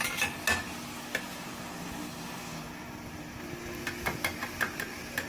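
Steel ladle clinking and scraping against a steel kadai over low sizzling of the onion-and-pea masala, as washed poha is tipped onto it. A sharp knock comes about half a second in and a run of light taps near the end.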